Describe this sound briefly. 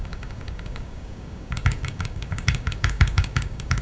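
Keycaps on Gateron optical switches being wiggled rapidly back and forth, giving fast, high-pitched rattling clicks.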